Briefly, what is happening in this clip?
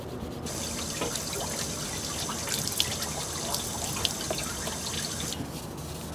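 Water spraying from a hose nozzle and splashing over a stainless steel barbecue as it is rinsed, with scattered sharp knocks and clanks against the metal. The sound changes abruptly a few times.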